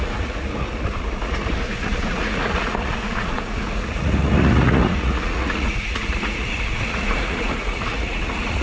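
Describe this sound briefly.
Mountain bike rolling fast down a dirt and loose-rock trail: steady wind rush on the camera microphone over the rumble of tyres on the ground, with a few knocks from the bike.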